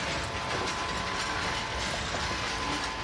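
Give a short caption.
Long freight train of box wagons and hopper cars rolling past, its wheels clacking over the rail joints.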